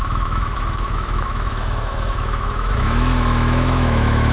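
BMW GS boxer-twin motorcycle engine idling, then pulling away about three seconds in, the engine note growing louder and steadier.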